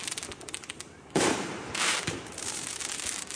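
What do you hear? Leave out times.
Aerial fireworks shells bursting one after another.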